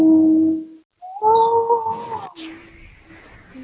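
Two drawn-out vocal notes: a low steady one for about a second, then a higher one lasting about a second.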